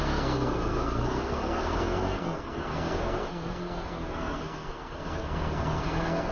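Bajaj Pulsar NS200's single-cylinder engine running while the motorcycle is ridden, its pitch rising and falling with the throttle. It drops briefly about two and a half seconds in, then pulls up again.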